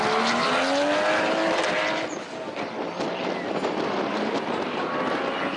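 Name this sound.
race car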